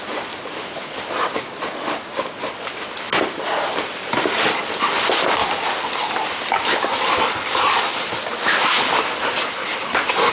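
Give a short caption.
Two dogs tussling in and around a fabric pop-up play tunnel: irregular scuffling, rustling of the tunnel fabric and paws on the floor, with a few sharper knocks scattered through.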